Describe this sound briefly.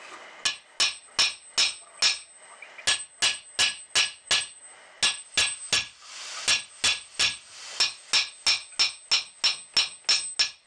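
Hammer striking metal on a heated Triumph T120 cylinder barrel to shock a seized part loose, each blow ringing. About thirty sharp strikes come in short runs of four or five.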